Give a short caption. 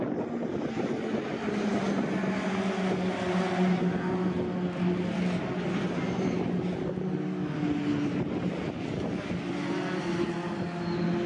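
A pack of racing pickup trucks running hard past the trackside, many engines overlapping in one steady din. Their notes shift up and down in pitch as the trucks pass.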